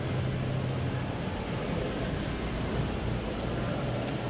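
Steady background din of a busy indoor shopping arcade, with a low hum that fades about a second in.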